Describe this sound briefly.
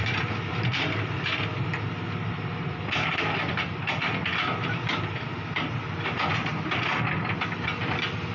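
Hitachi hydraulic excavator's diesel engine running steadily under load, with the steel bucket scraping and crunching through rocky soil in an irregular run of clatters.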